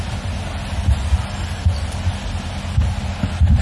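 Irregular dull thumps and knocks on the table microphones as a cloth flag is handled and spread over the desk, over a low steady hum.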